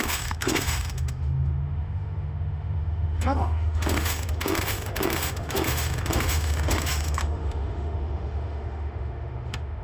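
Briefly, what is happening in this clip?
Echo CS-2511P top-handle two-stroke chainsaw being pull-started.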